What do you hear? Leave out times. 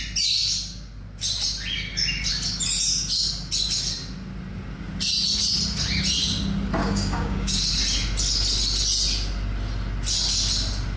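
Baby plantain squirrel (coconut squirrel) squeaking while it is syringe-fed: runs of quick, high-pitched chirps, broken by short pauses.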